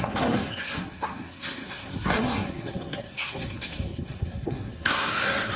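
Tracked excavator's engine and hydraulics working as its bucket pushes on a large marble block, with irregular knocks and scraping of stone. A harsher, steady hiss sets in for most of a second near the end.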